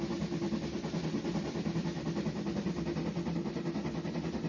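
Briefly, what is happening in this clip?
Narrow-gauge steam locomotive 99 1781-6, a DR class 99.77–79 tank engine, running along the line, its exhaust beating in a fast, even rhythm, heard close up from the front of the engine.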